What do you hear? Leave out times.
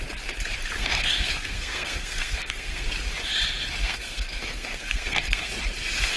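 Choppy sea water splashing and sloshing around a small plastic fishing kayak as it is paddled through rough ocean swell.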